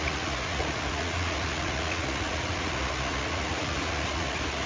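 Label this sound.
room noise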